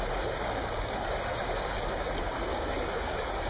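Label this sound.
stream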